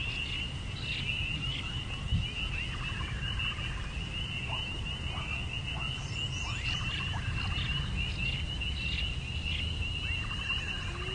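Night-insect ambience: a steady, pulsing cricket trill, with scattered short chirps and calls from other night creatures over it and a faint low rumble underneath.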